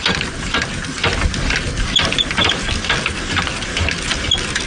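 Corner stabiliser leg of a Jayco Swift camper trailer being wound up with a hand crank winder, the screw mechanism giving a rhythmic clicking and scraping about twice a second as the handle turns.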